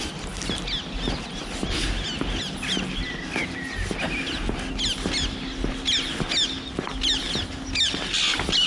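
Songbirds singing in short, repeated chirping phrases, louder in clusters about halfway through and near the end. Under them come steady walking footsteps on pavement, a bit under two a second, and a faint steady hum.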